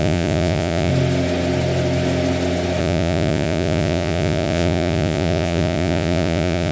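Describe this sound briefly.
Wood lathe running steadily at a slow speed, with a bowl turning on it: an even motor hum of several steady tones and a faint regular pulse.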